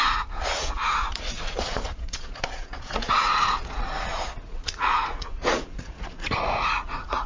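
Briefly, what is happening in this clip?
Instant noodles being slurped and chewed close to the microphone.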